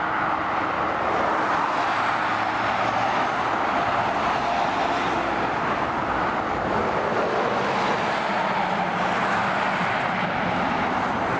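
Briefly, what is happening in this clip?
Steady road-traffic noise from cars and articulated lorries passing below on a busy trunk road: a continuous even rush of tyres and engines.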